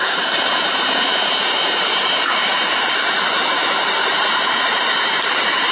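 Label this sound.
camera zoom motor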